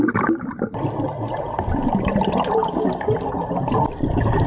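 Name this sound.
water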